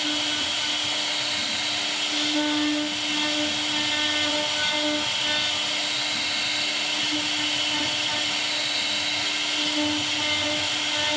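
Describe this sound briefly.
CNC router spindle running with a V-bit carving a pattern into a board: a steady whine over the hiss of the bit cutting.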